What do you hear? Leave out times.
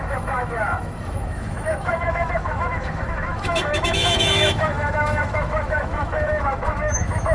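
Busy street ambience: many voices talking at once over traffic rumble.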